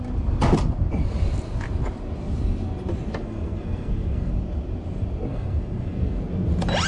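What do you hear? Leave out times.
A few sharp knocks as the board and saw are handled.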